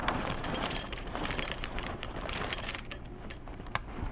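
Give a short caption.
Dry marshmallow breakfast cereal poured from its box into a ceramic bowl, the pieces rattling and crackling as they land in several spurts.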